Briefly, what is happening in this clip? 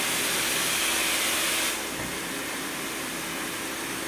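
Healthdyne Quantum PSV pressure-support ventilator running.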